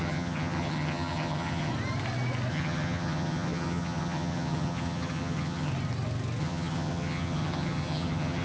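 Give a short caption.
Engines of slow-moving quad bikes and an SUV running steadily as they pass close by, a low hum under many people talking and calling out.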